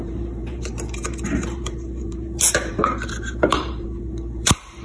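Fingers clicking and tapping on the aluminium pull tab of a soda can: a handful of sharp separate clicks in the second half.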